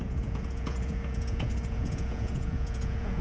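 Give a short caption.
Tow truck's engine running steadily, with a few sharp clicks and clinks of strap hooks and chain as the load is tied down on the steel flatbed.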